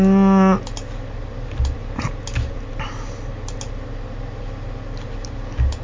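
Scattered clicks of a computer keyboard and mouse, irregular and a second or so apart, over a faint steady low electrical hum. They follow a short hummed 'mmm' from a voice that lasts under a second at the start.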